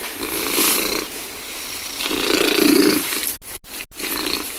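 Pet cat purring faintly, in two soft swells: one about a second in and a longer one around the middle.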